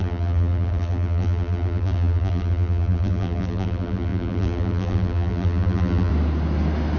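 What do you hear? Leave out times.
Rajdhani Express passenger coaches rolling past: a steady rumble of wheels on rails with many sharp clicks as the wheels cross rail joints.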